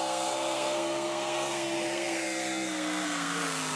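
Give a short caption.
Super stock gas pulling truck's engine at full throttle dragging a weight-transfer sled.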